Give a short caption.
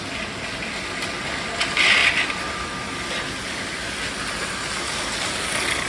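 A motorised Lego train rolling past on plastic Lego track: a steady mechanical rattle of plastic wheels and motor whirr.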